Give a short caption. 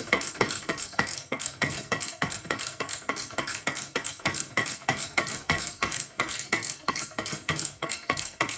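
Socket ratchet wrench clicking rapidly as it backs out bolts.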